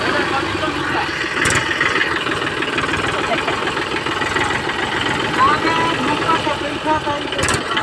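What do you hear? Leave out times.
Mahindra 275 DI tractor's three-cylinder diesel engine labouring in deep mud, revved hard in four bursts with quieter running in between.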